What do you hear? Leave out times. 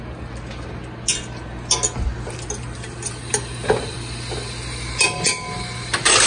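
Diced raw chicken scraped off a plastic cutting board with a knife into a stainless steel stockpot: scraping, with a few sharp knocks and clinks of the knife and board against the pot.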